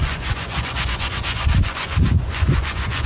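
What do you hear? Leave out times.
A wide flat paintbrush scrubbing varnish back and forth across the surface of an oil painting: a steady, rapid scratchy brushing of bristles.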